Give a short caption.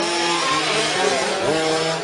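Several radio-controlled race cars lapping together, their high-pitched motors revving up and down and overlapping.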